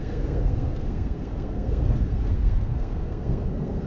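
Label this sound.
wind noise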